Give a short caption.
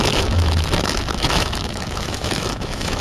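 Clear plastic bags crinkling in irregular crackles as lace trim is handled and pushed back into them.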